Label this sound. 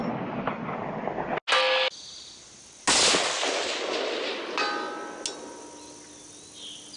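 rifle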